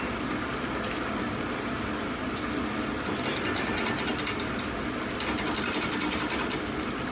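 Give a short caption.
Penne and sausage simmering in a reducing broth gravy in a stainless steel skillet, a steady bubbling sizzle as the water boils off.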